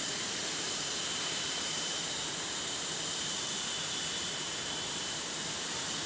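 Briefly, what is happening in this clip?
F/A-18 Hornet jets taxiing close by, their General Electric F404 turbofan engines running at taxi power: a steady, loud rush with several high-pitched whines that drift slowly in pitch as the jets roll past.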